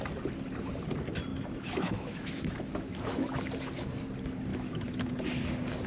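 Wind on the microphone and water around a bass boat, with scattered knocks and clicks of handling on the deck while a hooked bass is fought on a rod and reel. A faint steady hum sets in about halfway through.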